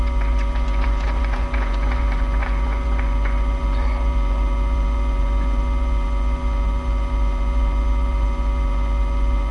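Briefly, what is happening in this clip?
Loud steady electrical mains hum from the hall's sound system, with its overtones, unchanging throughout.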